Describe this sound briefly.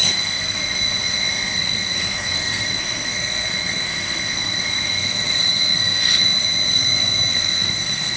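Snack-pellet extruder line running: electric drive motors give a steady high-pitched whine over a low hum.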